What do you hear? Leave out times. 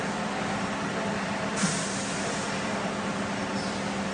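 5-gallon bottled water filling line running with a steady machine hum.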